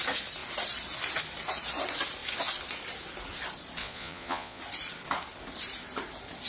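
Garden hose spray nozzle running at full blast while the loose hose whips about on concrete, so the plastic nozzle knocks and clatters against the ground at irregular intervals over a steady hiss of spraying water.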